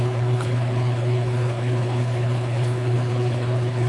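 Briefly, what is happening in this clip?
Steady low machine hum with a hiss over it, like a fan running, unchanged throughout.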